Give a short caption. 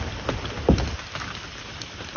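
Scattered raindrops tapping on the fabric ground blind: irregular sharp ticks over a faint hiss.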